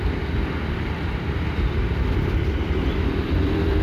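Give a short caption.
Motor vehicle engines running on the road, heard from a moving vehicle, under a heavy, steady low rumble. An engine's pitch rises and falls in several stretches, as it revs up and eases off.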